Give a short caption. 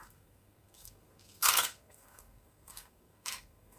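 A spoon scraping and smoothing a thin layer of seedy crispbread dough over baking paper on a baking tray: irregular short rasping strokes.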